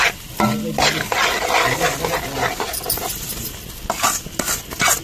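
Roasted semolina being tipped into hot sugar syrup in a steel pan, with a rustling sizzle, and a metal spoon striking the pan in several sharp clinks.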